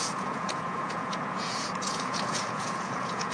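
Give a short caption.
A Basenji-mix dog digging in loose dry soil with its front paws: irregular bursts of quick scratching, with dirt and dead leaves pattering.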